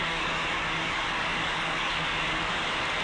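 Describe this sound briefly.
Loud, steady hiss with a low droning hum underneath, unchanging throughout. It is the audio carried over an RC helicopter's FPV video downlink and recorded on the ground DVR.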